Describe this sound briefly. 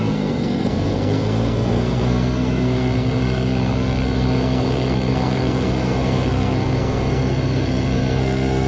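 Small moped engine running while riding.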